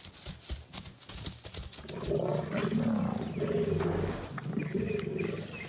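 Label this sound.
lion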